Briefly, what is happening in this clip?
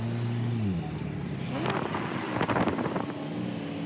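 Sports car engines revving in a convoy: the engine pitch sweeps up and down several times.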